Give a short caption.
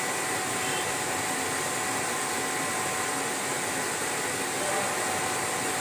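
Laser engraving machine running while its head engraves a sheet: a steady, even blowing noise like a fan or blower, with a few faint steady whining tones over it.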